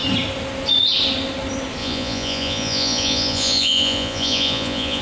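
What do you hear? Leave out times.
Woodland songbirds singing.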